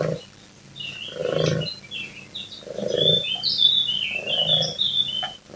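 Domestic cat purring softly, the purr coming in pulses about every second and a half with each breath. Faint high-pitched chirps sound through the middle.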